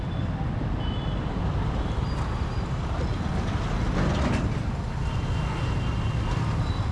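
Busy road traffic: a steady low rumble of passing vehicles, with short high beeps here and there and one vehicle going by close about four and a half seconds in.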